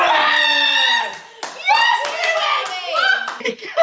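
Several people yelling and cheering together in excited, wordless shouts, breaking out suddenly as a penalty is saved, with a little hand clapping near the end.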